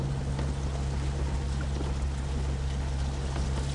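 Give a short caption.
A vehicle's engine running steadily as it drives along a shingle beach, heard from inside the cab, with scattered small crackles from the tyres rolling over pebbles.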